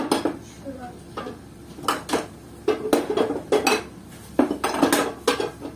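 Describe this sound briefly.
Pots, pans and metal kitchenware clanking and knocking against each other as someone rummages through a low kitchen cupboard, in several clusters of clatter.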